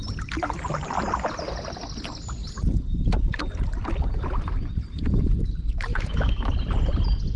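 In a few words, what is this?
kayak paddle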